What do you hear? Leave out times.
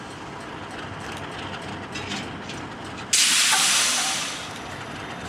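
Alco RS32 diesel locomotive, with its V12 Alco 251 engine, idling steadily.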